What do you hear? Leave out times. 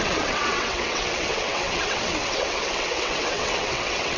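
Steady rush of running water in a zoo enclosure's pool.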